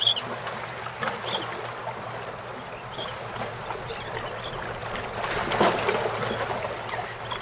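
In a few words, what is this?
bird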